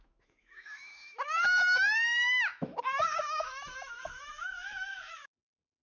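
A child screaming: one long, very loud, high-pitched scream that rises in pitch, then a second wavering shriek. The sound cuts off abruptly near the end.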